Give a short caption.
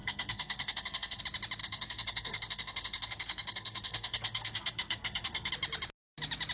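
Oriental dollarbird (tengkek buto) calling in a long, fast run of rapidly repeated notes.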